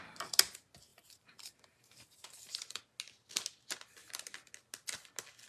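Paper and cardstock being handled on a craft mat: light rustling and crinkling with many small taps, loudest just at the start.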